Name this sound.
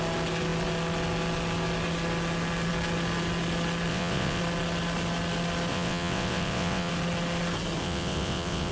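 race car engine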